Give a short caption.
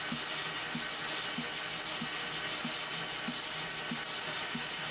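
Metal lathe running steadily while a turning tool cuts along a metal tube.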